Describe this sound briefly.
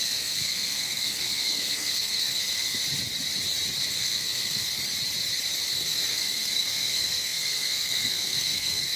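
Insect chorus: a steady, unbroken, high-pitched drone, with a few faint short chirps scattered through it.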